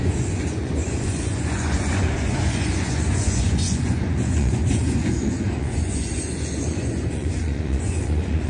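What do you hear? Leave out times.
Double-stack intermodal well cars rolling past close by: a steady, heavy rumble of steel wheels on rail, with a couple of brief high-pitched squeals.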